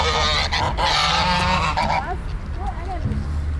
frankfurt, untermainkai, schwäne an der promenade
schwäne am nachmittag an fussgängerpromenande am main
soundmap nrw: social ambiences/ listen to the people - in & outdoor nearfield recordings